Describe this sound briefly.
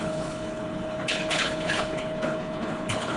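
Restaurant kitchen clatter: scattered knocks and clinks of pans and utensils over a steady hum.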